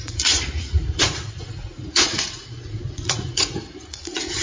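Small fire of dry leaves and twigs being fed small sticks: scattered sharp snaps and cracks, about one or two a second, over a low steady rumble.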